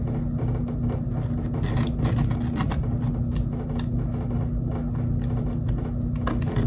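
Utility knife blade drawn again and again through eighth-inch leather on a plastic cutting board: a run of short, faint, scratchy cutting strokes, the blade riding a shallow scored path until it goes through.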